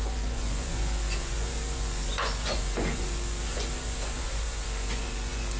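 Steady low electrical hum with a few short, faint sounds about two and a half seconds in.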